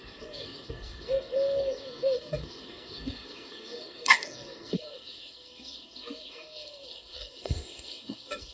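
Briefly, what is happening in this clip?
Birds calling: repeated low calls over a steady high chirring.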